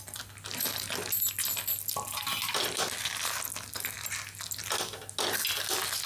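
A spatula stirring grated beetroot into thick, cooking milk in a steel kadhai, with irregular scrapes and clicks against the pan starting about half a second in.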